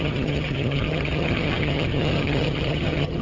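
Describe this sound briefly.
Wind buffeting the microphone of a bike-mounted action camera on a fast mountain-bike descent over a loose, stony trail, with the bike rattling and knocking over the rocks.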